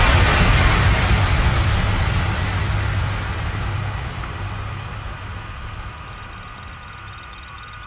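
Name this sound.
wind noise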